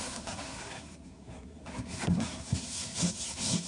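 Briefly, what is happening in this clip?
Hands rubbing and handling a soft plush fabric playhouse, a steady light rustle of fabric.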